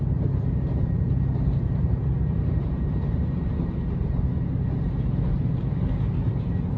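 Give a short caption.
Diesel railcar running, heard from inside the car: a steady low engine drone over track rumble.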